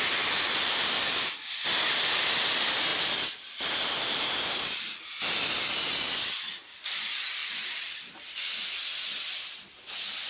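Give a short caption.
LMS Jubilee class three-cylinder 4-6-0 steam locomotive 45699 'Galatea' starting a train away from a stand.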